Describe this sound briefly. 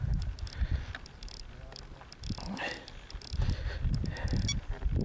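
Irregular low rumbling and bumping of wind and handling noise on a microphone carried across an open field, with faint voices in the distance.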